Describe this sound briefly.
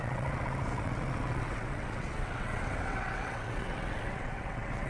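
Motorcycle engine running at a steady cruise, with wind and road noise over it.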